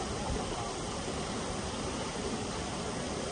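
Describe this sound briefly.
Waterfall of water falling down a rock face, a steady rushing noise.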